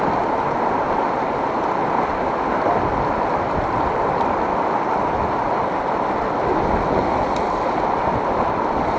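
Steady rushing of river water, an even noise with no breaks.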